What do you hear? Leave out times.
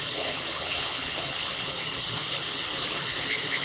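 Bathroom sink tap running steadily, an even hiss of water.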